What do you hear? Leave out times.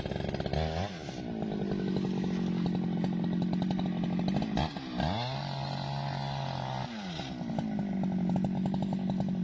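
Jonsered two-stroke chainsaw cutting through branches at high revs.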